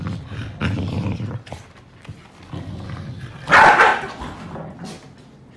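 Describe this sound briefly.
Corgis squabbling.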